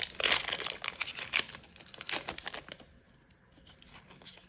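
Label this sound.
booster pack wrapper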